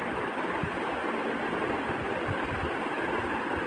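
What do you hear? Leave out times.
Potato wedges deep-frying in hot oil in an aluminium kadai: a steady sizzle with fine crackling and a few louder knocks.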